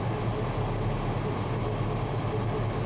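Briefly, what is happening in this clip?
A 2013 Chevrolet Camaro 1SS idling, heard inside the cabin as a steady low rumble.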